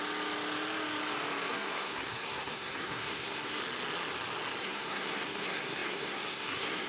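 Engines of several 1980s-model demolition derby cars running and revving together, their pitches rising and falling over a dense, steady wash of engine noise.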